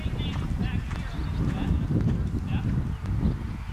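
Horse's hoofbeats at a canter on arena sand, heard under a steady low rumble.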